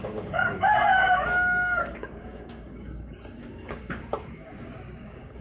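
A rooster crows once, starting about half a second in and lasting about a second and a half, the pitch held and dropping slightly at the end. After it there are only faint scattered ticks and rustles.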